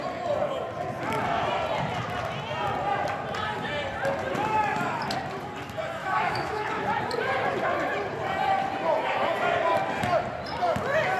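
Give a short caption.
A basketball being dribbled on a hardwood gym floor, with voices of players and spectators calling out over it.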